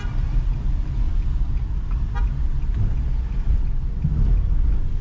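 A car horn toots briefly, heard from inside a moving car over steady road and engine rumble, with a second, shorter toot about two seconds in.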